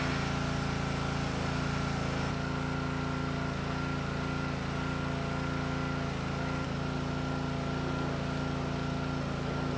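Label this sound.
pressure washer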